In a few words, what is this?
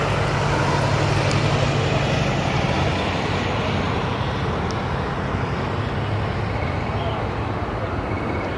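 aircraft engine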